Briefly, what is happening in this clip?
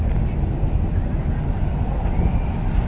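Outdoor ambience on a busy park road.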